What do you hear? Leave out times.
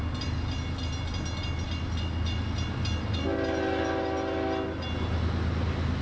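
Diesel freight locomotive sounding its horn in the grade-crossing pattern: two long blasts, a short one and a final long one, over the steady low rumble of the engine and train.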